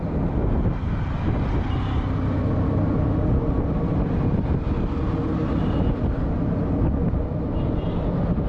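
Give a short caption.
Small engine of a green CNG auto-rickshaw running steadily under way, heard from inside the open cab with road and wind noise.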